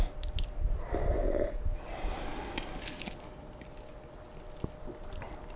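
A man sipping beer from a stemmed glass: soft slurps, swallows and small mouth and lip sounds, no speech.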